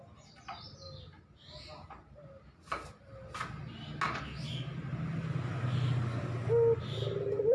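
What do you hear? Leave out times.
Barbary dove (burung puter) cooing.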